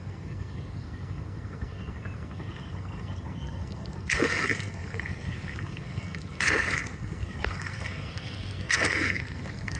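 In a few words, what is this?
water splash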